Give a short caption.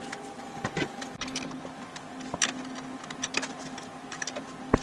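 Hand tools clinking and knocking on steel brake and wheel hardware, many irregular sharp clicks, over a steady low hum.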